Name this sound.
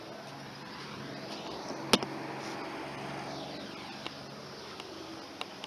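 ambience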